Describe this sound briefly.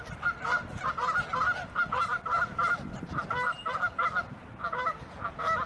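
A flock of Canada geese honking loudly and rapidly, many calls from several birds overlapping almost without pause.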